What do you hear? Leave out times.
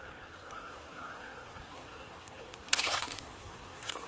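A hooked brown trout splashing at the surface of a fast river.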